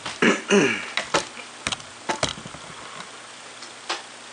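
Two short vocal sounds from a man near the start, each falling in pitch, then several sharp clicks and taps over the next couple of seconds as the camera is moved.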